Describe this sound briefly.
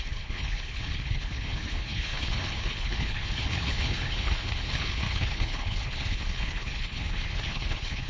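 Motorcycle running at road speed, with engine drone under a steady rush of wind over the camera microphone.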